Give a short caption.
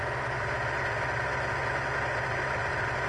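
Single-engine propeller plane's engine and propeller running steadily in flight, a constant drone heard from inside the cockpit.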